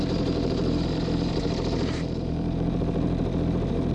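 Sea-Pro T3S single-cylinder two-stroke outboard motor running steadily, its pitch dropping near the end as it slows down.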